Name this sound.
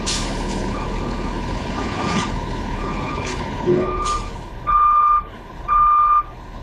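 backup alarm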